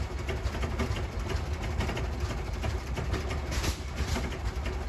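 Antique steel-wheeled tractor's big, slow-running engine idling, with a steady rhythmic beat over a low rumble.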